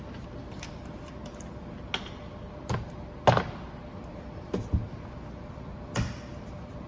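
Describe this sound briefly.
Handling noise of a plastic gallon jug of metal-prep acid: about six scattered clicks and knocks as gloved hands grip it and take off its screw cap.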